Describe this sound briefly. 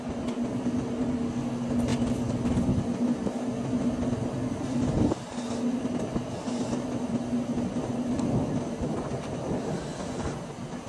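Steady mechanical hum of rooftop air-conditioning equipment running, with a few short high-pitched hissing bursts over it.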